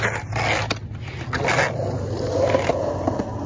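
Skateboard wheels rumbling on concrete, with the trucks scraping along the ramp's coping in a grind and a few sharp board clacks.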